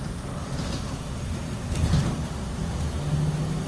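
A 2018 Blue Bird Vision school bus under way, heard from inside the cabin: a steady low engine drone with road noise, and a brief louder clatter about two seconds in.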